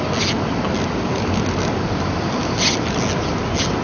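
Fishing reel working under the load of a large fish on the line: a few short, hissing strokes, the strongest about three seconds in, over a steady hiss.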